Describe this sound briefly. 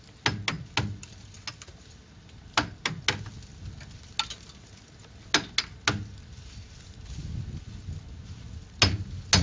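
Ice being knocked off a rime-encrusted steel transmitter tower.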